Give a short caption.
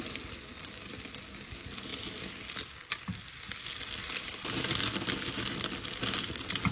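Beaten egg sizzling in an oiled rectangular tamagoyaki pan over a gas burner.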